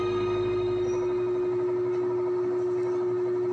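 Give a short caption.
The final held chord of a karaoke backing track, ringing as one steady, unwavering note with fainter tones above it.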